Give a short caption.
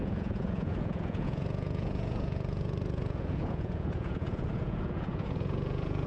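Go-kart's small engine running at speed, heard from on board the kart. Its note holds steady along the straight.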